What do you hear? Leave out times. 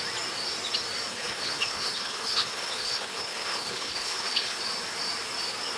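A steady, high-pitched insect trill that pulses rapidly without a break. Over it come short scratchy strokes of a graphite pencil on sketchbook paper, in a few bursts.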